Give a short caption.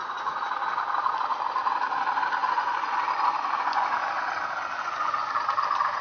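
Bachmann Class 40 model locomotive's Legomanbiffo DCC sound decoder playing a Class 40 diesel engine sound through a pair of 27mm round speakers.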